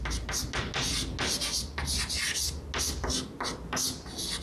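Chalk writing on a chalkboard: a quick, irregular run of short scratching strokes and taps as letters are written.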